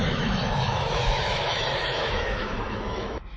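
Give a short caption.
Radio-controlled model jet making a low, fast pass.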